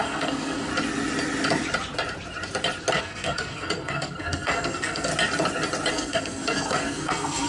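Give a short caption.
Metal teaspoon stirring coffee in enamel mugs, with many small quick clinks against the mug.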